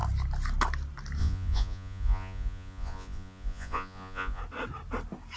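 Golden retriever biting and chewing a piece of cucumber taken from a hand, with wet crunches at irregular intervals. A low rumble sits under the first half.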